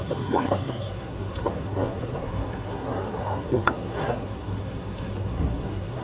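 Thin kadhi liquid gurgling and sloshing in a cooking pot, with a few sharp clinks of a utensil against the pot.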